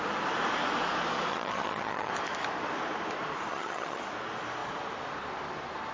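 Rushing noise of a vehicle running close by, slowly fading, with one sharp click about two seconds in.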